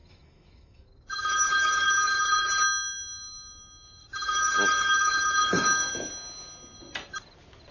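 Old black desk telephone's bell ringing twice, each ring about a second and a half long, the second fading out. A couple of short clicks follow near the end as the call is about to be answered.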